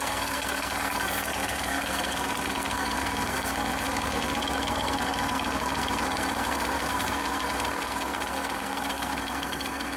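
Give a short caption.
Aprilia SX 50's 50 cc two-stroke single-cylinder engine idling steadily.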